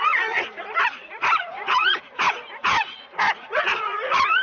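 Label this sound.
dog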